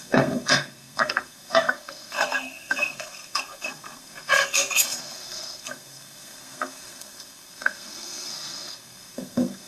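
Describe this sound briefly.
Metal clinks, clicks and knocks as a small saw vise is worked on its clamp and a small saw's blade is set into its jaws.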